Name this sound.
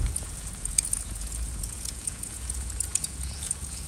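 cooking fish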